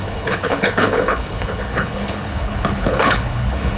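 Small Lego brick model being nudged and turned on a wooden tabletop: faint scattered clicks and taps of plastic on wood, with one sharper tap about three seconds in.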